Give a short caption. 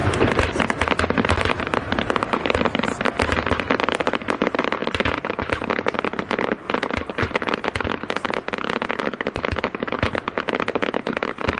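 Fireworks display crackling: a dense, continuous mass of rapid small pops.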